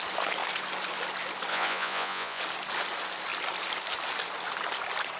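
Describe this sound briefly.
Choppy lake water lapping and splashing, with wind rushing over the microphone in a hiss that swells and eases.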